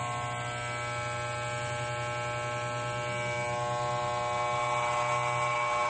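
Electric hair clippers running with a steady buzzing hum while cutting wig hair. The buzz grows louder and rougher over the last couple of seconds.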